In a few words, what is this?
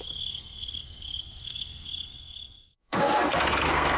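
tractor engine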